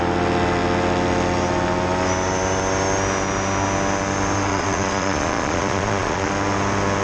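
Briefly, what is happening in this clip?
Paramotor engine and propeller running steadily.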